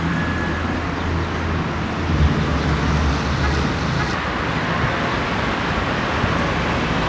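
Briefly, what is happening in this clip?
Street traffic: steady road noise from passing cars.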